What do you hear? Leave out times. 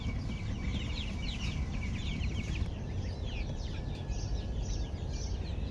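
A large flock of young chickens peeping continuously: many short, falling peeps overlapping one another, over a steady low rumble.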